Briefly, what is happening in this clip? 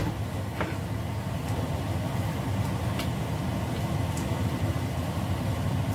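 Vegetables sizzling in a stainless steel pan while a metal ladle stirs them.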